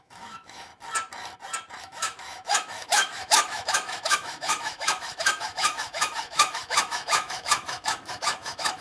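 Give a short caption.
Hacksaw cutting through a steel hinge leaf in quick, even back-and-forth strokes, the metal ringing with each stroke.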